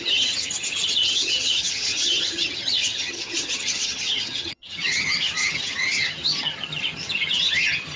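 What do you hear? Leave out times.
A crowd of caged pet birds chirping and chattering together, many short high calls overlapping without a break.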